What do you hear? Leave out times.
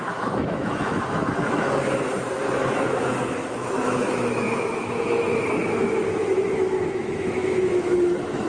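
Yellow Seibu 2000-series electric commuter train passing close by.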